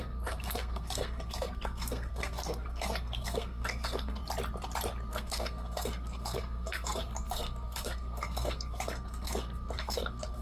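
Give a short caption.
Jindo mix dog eating from a stainless steel bowl.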